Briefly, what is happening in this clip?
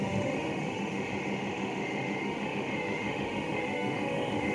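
Engine sound of a radio-controlled MAN truck tractor running under load as it tries to pull its trailer free from snow.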